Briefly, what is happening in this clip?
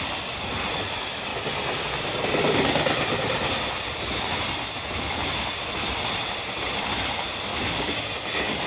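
A JR Freight EF210 electric locomotive hauling a long container freight train runs through the station at speed, close by: a loud rush and rumble of steel wheels on rail with a clickety-clack over the rail joints.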